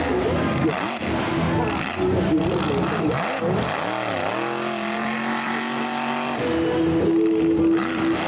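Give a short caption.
Mega truck engine revving hard on and off the throttle as it races over the dirt course.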